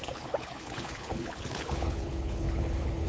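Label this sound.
engine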